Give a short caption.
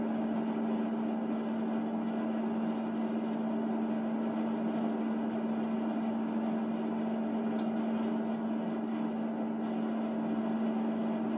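Steady electrical hum of a stopped electric train's onboard equipment, heard inside the carriage: one strong low tone over a faint hiss, with a few faint ticks.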